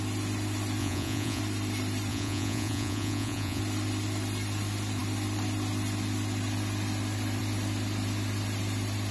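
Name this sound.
cable tie machine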